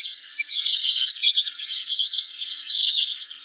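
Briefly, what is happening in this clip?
A flock of fulvous whistling ducks calling: many high-pitched whistles overlapping into a dense chorus.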